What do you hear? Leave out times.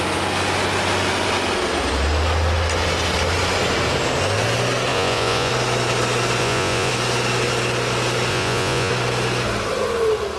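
Tatra 8x8 trial truck's turbo-diesel engine working under load as the truck crawls through deep sand and ruts.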